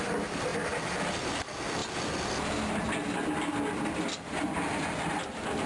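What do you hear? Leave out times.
Caterpillar 320D2 hydraulic excavator running at work: a steady, loud diesel engine and hydraulic noise, broken by a few brief dips.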